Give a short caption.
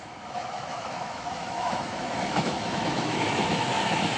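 A Transilien NAT (Francilien) electric commuter train passing close.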